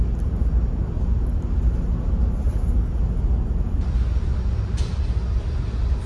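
Steady low rumble of the ferry Shimanto's engines, heard from inside the ship.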